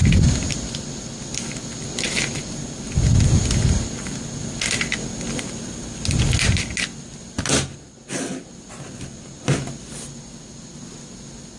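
Plastic two-layer star Square-1-type twisty puzzle being turned by hand: irregular clicks and clacks of its layers turning and snapping into place, mixed with low muffled handling thumps. Two sharper knocks come about seven and a half and nine and a half seconds in, after which it goes quiet.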